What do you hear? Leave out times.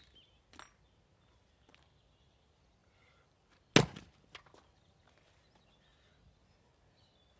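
An axe splitting a log on a chopping block.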